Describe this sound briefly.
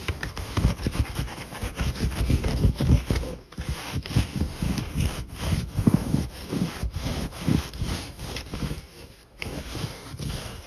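Sticky lint roller rolled back and forth over plush fleece fabric: a rubbing, crackling rustle in irregular strokes, with a few short pauses.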